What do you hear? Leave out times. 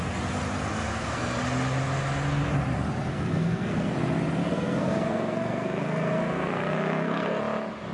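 Car engines revving and accelerating away, their pitch climbing as they pull out. There are two rising runs.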